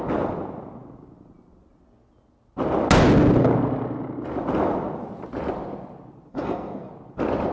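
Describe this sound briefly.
Rifle shots at a shooting range, each with a long echoing tail: a couple of spaced shots early.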